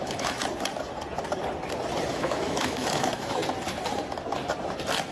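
Plastic speed-stacking cups being stacked and unstacked at speed by two players working together in a doubles run: a fast, uneven clatter of light plastic clicks over steady background noise.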